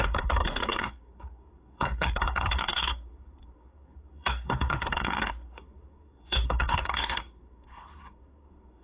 Sound effects > Objects / House appliances
PLASImpt-Blue Snowball Microphone, CU Item, Plastic, Drop Nicholas Judy TDC
A plastic item drop.
Blue-brand, Blue-Snowball, drop, foley, item, plastic